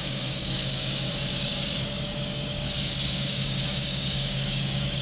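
Steady hiss of compressed air from a lifted truck's Kelderman air ride suspension, over a low steady hum.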